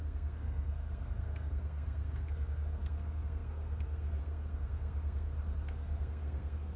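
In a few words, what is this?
car engine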